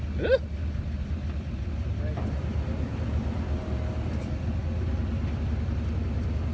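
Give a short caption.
Tow truck's winches and engine running under load with a steady low rumble as they drag and roll a wrecked pickup in a ditch, with a few sharp crunching knocks from the pickup's body and glass.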